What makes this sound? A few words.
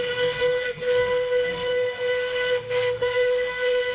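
steam whistle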